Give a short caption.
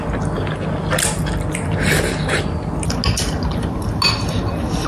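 Noodles being slurped and chewed.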